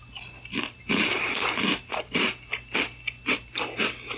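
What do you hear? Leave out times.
Close-up chewing of crunchy chocolate cereal balls in milk, with irregular crunches, and a metal fork now and then clicking against the bowl.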